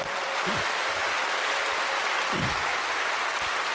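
A large congregation applauding, a steady wash of many hands clapping at once.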